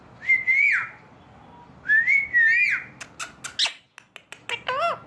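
Rose-ringed parakeet (Indian ringneck) whistling: a short rising-and-falling whistle, then two linked whistle notes, followed by a run of sharp clicks and a brief harsh call near the end.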